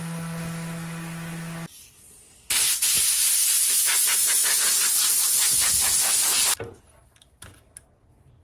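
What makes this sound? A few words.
orbital sander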